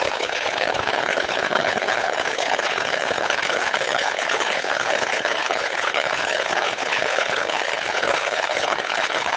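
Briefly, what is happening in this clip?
Long belts of firecrackers exploding in one continuous, rapid crackle of bangs at a steady loudness, with several strands burning at once.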